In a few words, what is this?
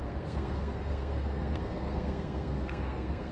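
bus engine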